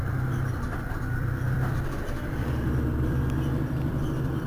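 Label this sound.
bus engine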